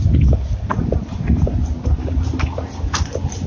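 Footsteps walking over dry fallen leaves, an irregular crackling crunch several times a second, over a low rumble from the handheld camera moving.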